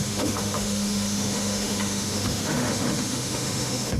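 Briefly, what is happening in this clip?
Scattered clicks and light knocks of hands and tools working a wire connection to a voltmeter terminal in a cramped space behind a boat's bulkhead.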